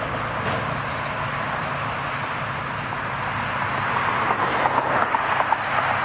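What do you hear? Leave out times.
Empty autorack cars of a long freight train rolling past, steel wheels running on the rails.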